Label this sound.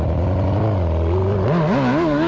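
dirt bike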